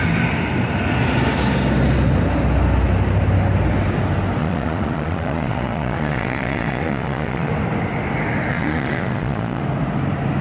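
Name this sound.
subway train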